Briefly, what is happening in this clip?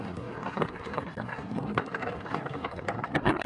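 Wind buffeting an action camera's microphone on an A-Class catamaran sailing at about ten knots, over water rushing and slapping irregularly against the hull.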